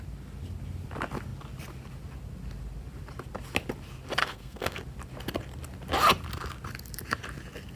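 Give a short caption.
Hands handling slime add-ins over a bowl of slime: scattered crinkles, crackles and short tearing noises.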